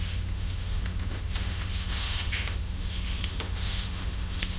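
Sheet of origami paper handled and squash-folded by hand: paper rustling and sliding on the table, with a few small crinkling ticks and louder rustles about two seconds in and again about four seconds in, over a steady low hum.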